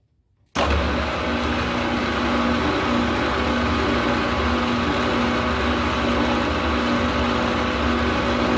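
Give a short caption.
Milling machine spindle motor running steadily at about 1000 RPM, turning a ball bearing edge finder, with a hum made of several fixed tones.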